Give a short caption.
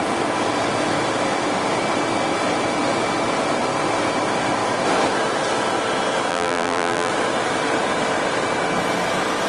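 Collet & Engelhard BFfb 130 NU table-type boring mill running: a loud, steady mechanical whir with several steady whining tones over it.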